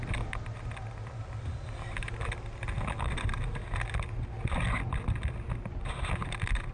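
Wind buffeting the microphone of a harness-mounted action camera as a tandem paraglider launches with its wing inflated overhead: a constant low rumble with gusts, and irregular knocks and rustles from the harness and gear, loudest past the middle.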